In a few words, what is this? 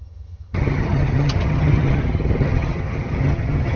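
tractor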